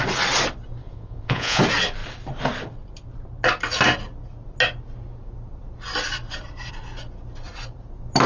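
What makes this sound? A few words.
hand tool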